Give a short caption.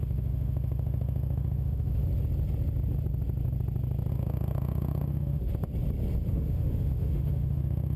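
Harley-Davidson touring motorcycle's V-twin engine running steadily while riding, heard from the saddle.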